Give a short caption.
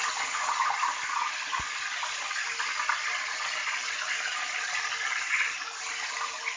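Pork steak frying in hot cooking oil in a wok.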